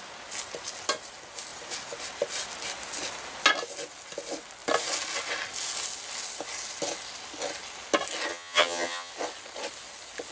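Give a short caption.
Beaten egg and shredded cabbage sizzling in hot oil in a metal pan, with frequent scraping and knocking strokes of a wooden spatula stirring and breaking up the egg.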